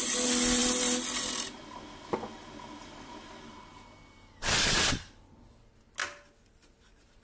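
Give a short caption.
A wood lathe running while a turning tool cuts and scrapes the inside of a hard mastic wood goblet, a hiss of cutting in several long passes over the steady hum of the lathe.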